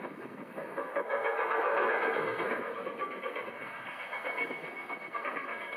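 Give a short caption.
A high-speed catamaran ferry's engines running as it passes across the water: a steady mechanical drone with a whine of several held tones.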